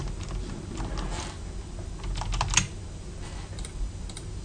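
A handful of separate, irregularly spaced keystrokes on a computer keyboard, fairly faint.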